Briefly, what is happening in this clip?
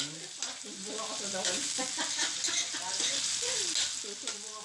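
Meat, onion and garlic sizzling in hot oil in a metal wok, with a metal spatula scraping and clacking against the pan as the food is stirred. Sharp taps come irregularly over a steady frying hiss.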